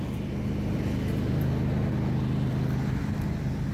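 Riding lawn mower's engine running at a steady pitch as the mower travels, getting a little louder in the middle.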